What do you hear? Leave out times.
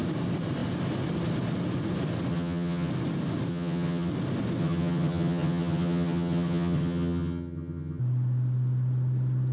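Audi S4's supercharged V6 with an X-pipe exhaust, heard from inside the cabin at very high autobahn speed: heavy wind and tyre noise over an engine note that rises slowly.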